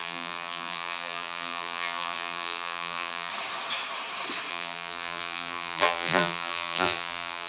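Rice manchurian balls deep-frying in hot oil in a karahi: a steady sizzling hiss, with two short, louder bursts about six and seven seconds in.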